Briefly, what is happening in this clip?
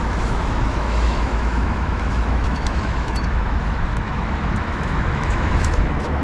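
Road traffic going by, with a few swells as cars pass, over the steady low rumble of a motorcycle engine idling close by.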